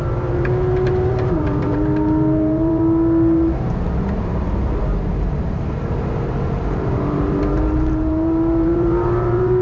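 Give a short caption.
Porsche 991.1 GT3 RS's naturally aspirated 4.0-litre flat-six heard from inside the cabin under hard acceleration.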